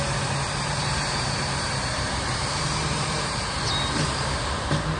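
Home-built quadcopter's electric motors and propellers buzzing steadily with a high whine. The whine drops away about four and a half seconds in, leaving a few faint clicks.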